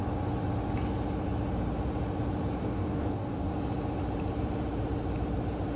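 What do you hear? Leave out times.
Steady mechanical hum of a running motor, with several held tones and no change in pitch or level.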